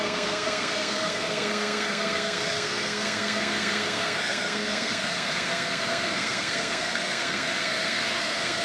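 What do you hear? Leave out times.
Aircraft elevator machinery of a helicopter destroyer running steadily as the large deck-lift platform moves, a loud, even mechanical rushing noise with a few faint steady tones in it.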